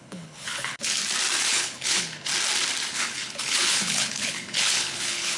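Plastic packaging crinkling in irregular bursts as vacuum cleaner parts are handled, with one sharp click about half a second in.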